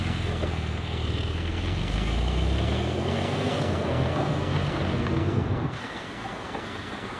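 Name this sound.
car engine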